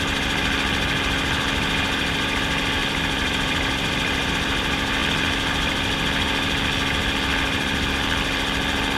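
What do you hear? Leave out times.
Steady motor and rotor noise of the aircraft carrying the camera, an even hum with a high hiss that holds the same pitch without rising or falling.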